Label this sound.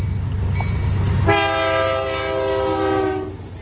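freight train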